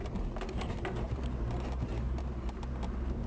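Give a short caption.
Land Rover Discovery TD5's five-cylinder turbodiesel engine running steadily at low speed, heard from inside the cab, with frequent short knocks and rattles as the vehicle rolls over a rough gravel track.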